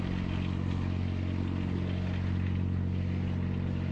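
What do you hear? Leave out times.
An engine running steadily close by.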